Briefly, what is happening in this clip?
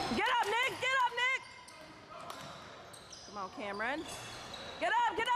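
Basketball game in an echoing gym: sneakers squeak on the hardwood floor in repeated short bursts over a ball being dribbled.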